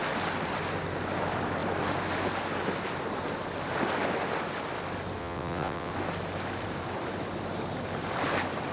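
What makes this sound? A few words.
yacht engine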